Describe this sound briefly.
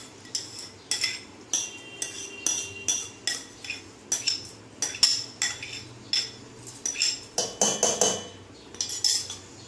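Steel spoon scraping and clinking against a bowl and a stainless steel mixer-grinder jar while scooping soaked rice.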